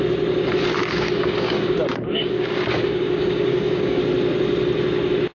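Knocks and scrapes as a car battery is slid out of its tray and lifted from the engine bay, over a steady machine hum. The sound cuts off suddenly shortly before the end.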